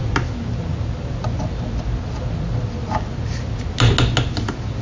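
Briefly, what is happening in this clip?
Scattered light clicks and taps of a soldering iron, small tools and the ECU's metal housing being handled on a workbench.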